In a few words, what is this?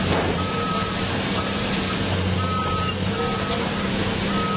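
backup alarm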